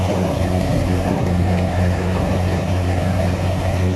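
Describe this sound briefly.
Rice combine harvester's engine running steadily at working speed as the machine cuts standing rice, a loud, constant low-pitched sound.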